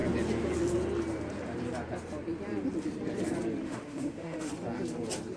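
A bird calling in the background while a man's voice carries on.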